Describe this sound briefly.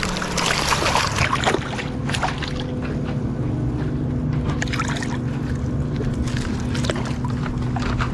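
Small snook splashing at the water's surface as it is brought to the kayak and lifted out by the line, over the steady hum of a motor.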